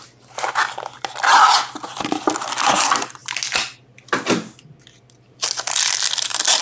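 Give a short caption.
Shrink wrap cut and torn off a trading-card hobby box, the cardboard box opened, and a foil card pack torn open: a run of irregular tearing and crinkling.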